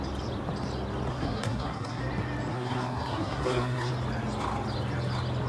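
Hoofbeats of a horse cantering on sand arena footing, over a steady low hum.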